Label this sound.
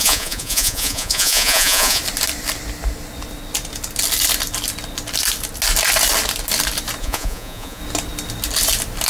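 foil wrapper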